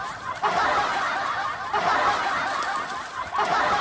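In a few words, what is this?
laughter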